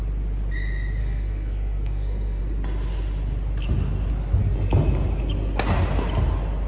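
Badminton doubles rally in a large echoing hall: from about two and a half seconds in, sharp racket hits on the shuttlecock come roughly once a second, with thuds of footwork and a brief shoe squeak on the court, over a steady low hum.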